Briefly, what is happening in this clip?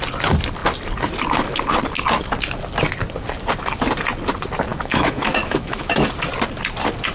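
Close-up eating sounds: chewing, lip smacks and small mouth clicks, along with fingers mixing wet soaked rice (panta bhat) on metal plates. The sounds come as many short, irregular clicks and smacks.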